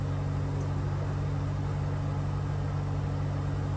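Heavy truck's diesel engine idling, a steady low hum heard from inside the cab.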